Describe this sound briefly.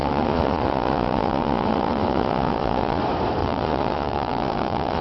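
Sturmgeschütz IV assault gun driving and turning under its own power: its engine running loudly and steadily, with the noise of the moving tracks.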